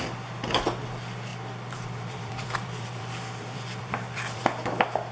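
Pages of a 12x12 scrapbook paper pad being turned and handled: scattered paper rustles and light taps over a steady low hum.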